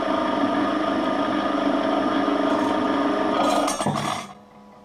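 Homemade motorized sheet-metal slip rolls running with a steady hum from their electric motor and gear-and-chain drive while a thin stainless-steel sheet is rolled flat. About four seconds in there is a brief rattle, and then the machine stops.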